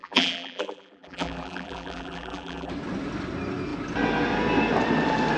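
A couple of sharp clicks and a knock, then a Bobcat telehandler's diesel engine starting and running steadily, heard from inside the cab; its level steps up about three and a half seconds in.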